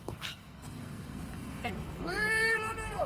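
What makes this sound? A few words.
human yell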